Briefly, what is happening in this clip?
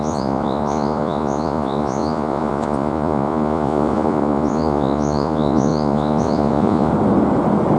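Japanese tit singing: about six phrases of quick, high, repeated downslurred notes.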